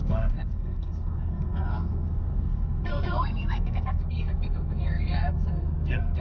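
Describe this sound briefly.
Honda Civic Type R's turbocharged four-cylinder engine and tyres heard from inside the cabin while cruising: a steady low drone with no revving, and voices talking over it.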